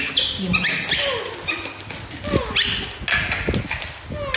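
Baby macaques calling while food is set out in front of them: about five high squeals that sweep sharply up in pitch, with lower calls that slide down in pitch between them.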